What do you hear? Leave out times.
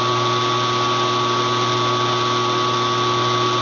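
Benchtop mill-drill running steadily, its milling cutter taking a slow final pass across a cast aluminium bender frame: a steady motor hum with a constant whine over the cutting noise.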